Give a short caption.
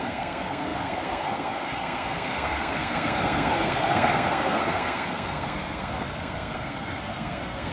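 Rough sea surf breaking on a sandy beach.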